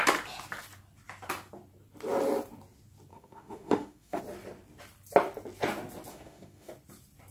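Handling noise from a cardboard smartphone box: irregular rubbing and scraping of card, with a few sharp knocks and one longer sliding rub as the phone is lifted out of the box.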